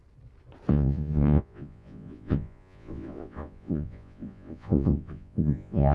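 Irregular hollow clunks and knocks from a kayak's framed seat being grabbed, shifted and lifted against its plastic hull. The loudest come just over half a second in and again about four and a half seconds in.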